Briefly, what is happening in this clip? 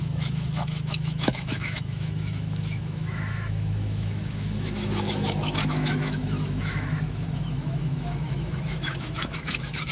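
Knife sawing through a catla fish's body and backbone to cut it into round steaks.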